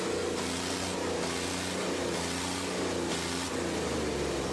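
Tractor engine sound running loudly and revving in uneven surges.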